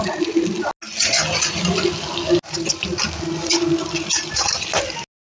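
Mutton pieces frying in hot oil in a kadai, with dense sizzling and crackling over a faint steady hum. The sound breaks off briefly twice and cuts off shortly before the end.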